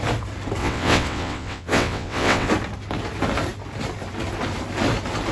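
Stiff Tyvek bivy-bag fabric rustling and crinkling in irregular swishes as it is shaken out and spread by hand.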